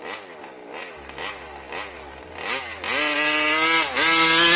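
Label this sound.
RC car engine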